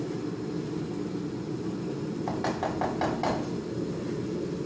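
A spatula stirring a pot of stew and knocking against it in a quick run of about five light knocks around the middle, over a steady low hum.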